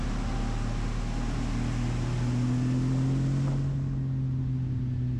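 Mercury outboard motor running at speed, pushing a bass boat on plane: a steady engine drone that climbs slightly in pitch a couple of seconds in, over a loud rush of wind and water spray that eases about four seconds in.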